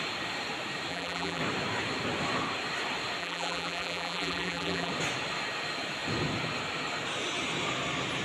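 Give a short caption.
Steady, loud running noise of a CNC turning lathe and the surrounding workshop machinery, with a few short, sharp clicks scattered through it.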